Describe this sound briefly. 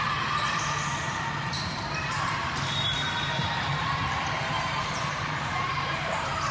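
Echoing din of a busy multi-court volleyball gym: sharp slaps of volleyballs being hit, brief sneaker squeaks, and a steady murmur of players' and spectators' voices.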